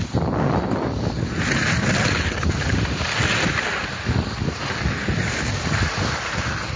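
Wind buffeting the microphone of a phone carried by a skier moving downhill, with the hiss of skis sliding over packed snow that comes and goes in stretches of about a second.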